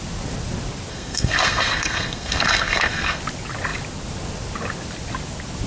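Steady wind rumble on the microphone, with a short flurry of splashing and flapping about one and a half to three seconds in as a just-caught bass is let back into the lake.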